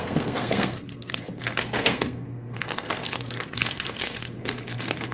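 Packaging crinkling and rustling in bursts as a box is unpacked by hand, with a short pause a little past the middle.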